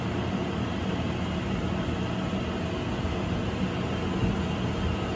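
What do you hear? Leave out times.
Electric-motor-driven centrifugal pump running.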